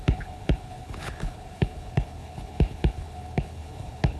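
Stylus tip tapping on a tablet screen while numbers are handwritten: about a dozen short, irregular taps over a faint steady hum.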